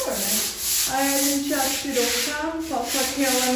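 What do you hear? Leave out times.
Stiff plastic-bristled broom scrubbed back and forth over a wet tiled floor.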